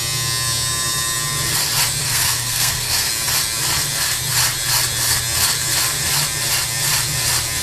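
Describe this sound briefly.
Electric beard trimmer running with a steady motor hum.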